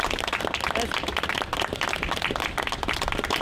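A small group of people clapping their hands in steady, fast applause, with some voices mixed in.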